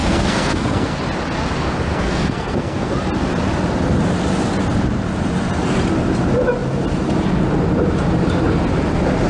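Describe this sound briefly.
Street traffic on a wet road: a TTC CLRV streetcar running and turning through the intersection on its rails, cars passing on the wet pavement, and wind on the microphone.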